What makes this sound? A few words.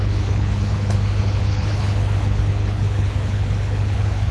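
track maintenance equipment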